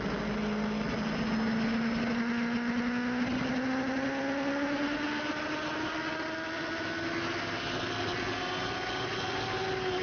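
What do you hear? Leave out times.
Sport motorcycle engine heard from on board, its pitch dropping into a corner, holding low through it.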